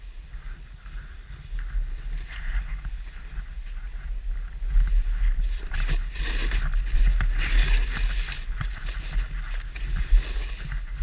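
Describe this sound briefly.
Wind buffeting the microphone in a steady low rumble while sliding down through deep powder snow.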